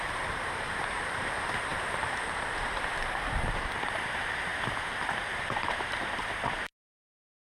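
Steady rushing wind and movement noise on a horse-mounted rider's action camera microphone, with scattered faint knocks. It cuts off suddenly about seven seconds in.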